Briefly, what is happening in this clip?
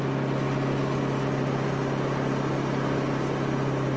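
Fire pump engine running steadily under load, a constant drone, over the hiss of a water jet from a hose nozzle.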